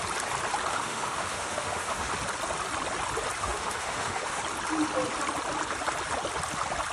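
Floodwater gushing and bubbling up around a street manhole cover, a steady rush of water: the sewer is overflowing in a flash flood.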